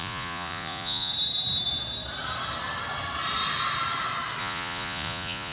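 Indoor volleyball match sounds: general crowd noise in a large gym with ball and court sounds. About a second in, a shrill held whistle-like tone lasts just over a second, likely the referee's whistle.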